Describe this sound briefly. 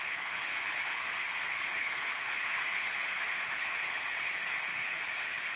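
Steady rushing hiss of Märklin H0 model freight wagons rolling on C-track, with no clear clicks.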